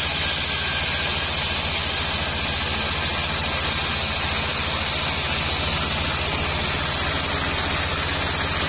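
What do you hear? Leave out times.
Bandsaw mill running steadily, its blade sawing lengthwise through a sengon log, over a steady low hum from the mill's drive.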